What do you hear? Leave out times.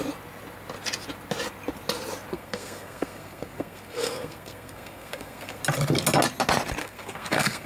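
Light clicks and taps from handling a thin disposable plastic takeout bowl.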